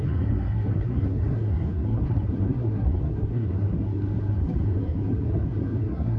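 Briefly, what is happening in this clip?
Airbus A350-900's Rolls-Royce Trent XWB engines at takeoff thrust during the takeoff roll, heard inside the cabin: a loud, steady, deep rumble with a faint, even whine above it.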